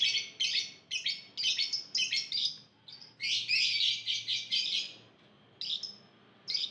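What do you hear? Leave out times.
A flock of caged Fischer's lovebirds calling.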